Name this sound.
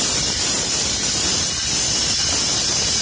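angle grinder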